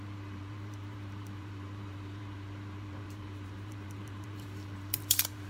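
Steady low workshop hum, with a few sharp clicks and rattles a little after four and a half seconds in.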